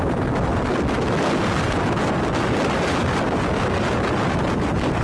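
Strong wind from a close tornado buffeting the microphone: a loud, steady rushing noise.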